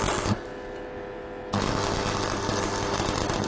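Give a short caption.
Stick (electrode) arc welding: the arc crackles and sizzles steadily as a bead is run around a broken steel disc-harrow part. A short burst comes first.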